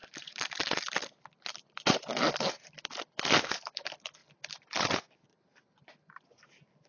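Foil trading-card pack wrapper crinkling and tearing as it is cut open with a knife and pulled apart, in a run of noisy bursts over about five seconds. After that come only a few faint rustles as the cards are handled.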